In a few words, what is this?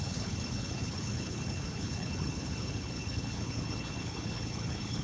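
background rumble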